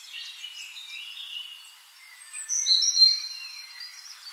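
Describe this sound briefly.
Birds chirping, many short high calls overlapping.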